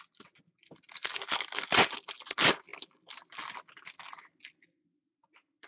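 Shiny plastic trading-card pack wrapper being torn open and crinkled, with a run of light clicks from cards being handled. The crinkling is loudest from about one to three seconds in, then thins to scattered crackles and a few clicks.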